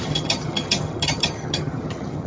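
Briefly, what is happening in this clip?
Rain falling on the tent at night: drops hit the fabric in many irregular sharp ticks.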